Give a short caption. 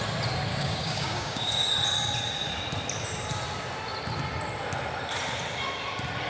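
Youth basketball game on a hardwood gym court: a ball bouncing, players' and spectators' voices, and scattered thuds and shoe noises. Everything echoes in the large hall.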